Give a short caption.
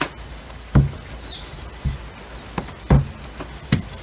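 Wooden rolling pin rolling out croissant dough on a wooden cutting board.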